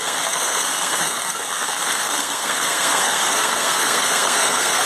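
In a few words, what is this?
rain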